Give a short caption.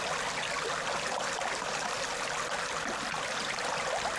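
Shallow river water flowing and trickling steadily, with occasional short splashes and knocks scattered through it.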